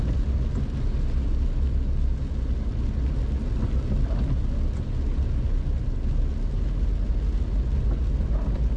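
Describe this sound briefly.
Car driving, heard from inside the cabin: a steady low rumble of engine and tyres.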